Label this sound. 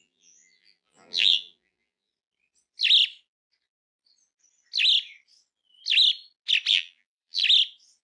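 starling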